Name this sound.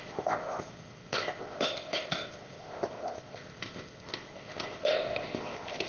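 clicks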